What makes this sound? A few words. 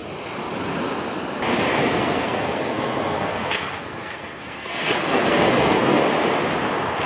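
ocean waves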